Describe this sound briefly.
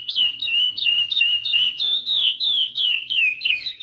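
Songbird singing a fast, unbroken run of high whistled notes that rise and fall.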